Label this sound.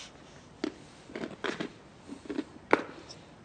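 cat eating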